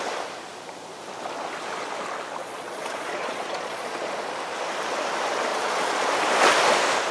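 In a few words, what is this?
ocean waves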